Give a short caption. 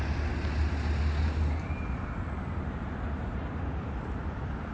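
Road traffic passing on a multi-lane city road, a steady noise of tyres and engines.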